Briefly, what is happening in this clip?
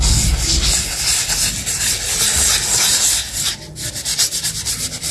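Hand-held P400 sandpaper rubbed back and forth over a small brass vase, sanded wet with soapy water: a fast, steady rasping in long runs.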